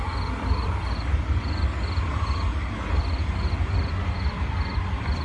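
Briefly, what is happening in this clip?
Outdoor night ambience: a steady, fluctuating low rumble, with a faint high chirp repeating in short groups of about three.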